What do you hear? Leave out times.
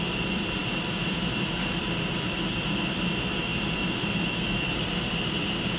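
Table saw running with its blade whining steadily, making two short rip cuts through small pieces of wood.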